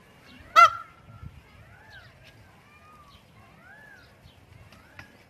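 A peacock gives a single short, loud honking call about half a second in. Soft, arching chirps from other birds repeat about once a second around it.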